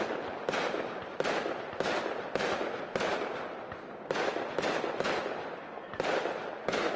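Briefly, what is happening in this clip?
Aerial fireworks going off in rapid succession.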